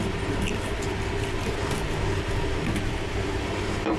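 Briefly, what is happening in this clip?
A knife skinning a raw fish fillet, with scattered sharp clicks and scrapes from the blade and handling.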